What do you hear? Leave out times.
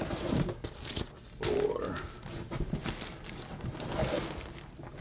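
Plastic wrapping crinkling and rustling, with squeaky scraping, as items are worked out of a tightly packed shipping case.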